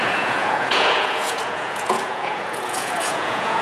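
Ice hockey play on the rink: skates scraping the ice and sticks knocking against the puck and each other, over steady rink noise, with sharp knocks about one and two seconds in.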